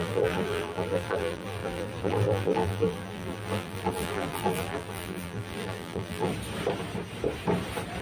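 Whiteboard eraser wiping marker writing off the board: faint, irregular rubbing strokes, several a second.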